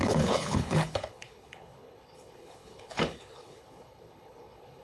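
Close handling noise: about a second of rustling and knocks at the start, then a single sharp knock about three seconds in, with a quiet room between.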